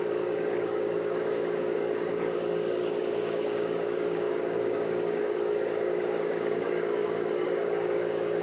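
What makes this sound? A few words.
boat engine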